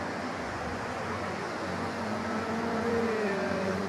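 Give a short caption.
Steady rushing noise of large barn fans, with indistinct voices of people around.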